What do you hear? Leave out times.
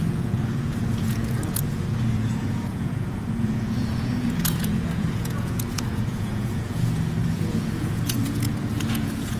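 Supermarket background noise.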